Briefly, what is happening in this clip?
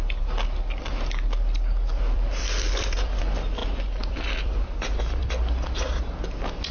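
Close-miked eating of raw whole shrimp: many small sharp crackles and clicks as the shell and legs are pulled apart and bitten, with chewing, over a steady low hum.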